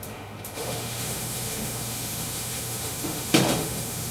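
A steady hiss of running water or air begins about a second in and holds without change. A single sharp knock comes about three and a half seconds in.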